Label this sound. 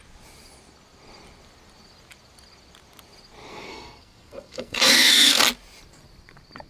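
impact driver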